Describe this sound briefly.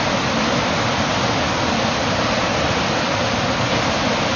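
Waterfall: falling water making a loud, steady rush that doesn't change.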